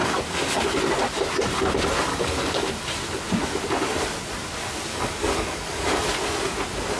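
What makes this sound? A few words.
costume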